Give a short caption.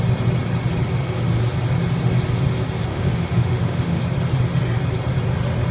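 Steady low background rumble.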